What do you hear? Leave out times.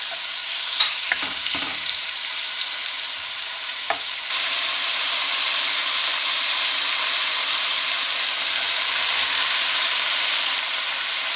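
Crushed garlic and diced chicken breast sizzling in melted butter in a pot, with occasional knocks and scrapes of stirring.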